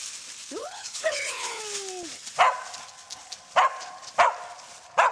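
A dog barking: five single barks about a second apart, after a drawn-out whining call that rises briefly and then slides down in pitch.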